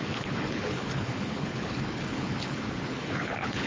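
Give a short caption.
Water sloshing and splashing in shallow water, with scattered sharp splashes and knocks over steady background noise.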